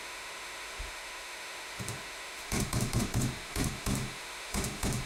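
Sharp clicks of keys being tapped on a laptop, about ten quick, uneven taps in the second half after a quiet start.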